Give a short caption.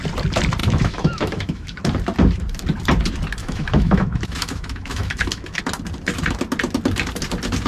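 Fishing reel being cranked, a fast, irregular run of clicks, over a low rumble of wind.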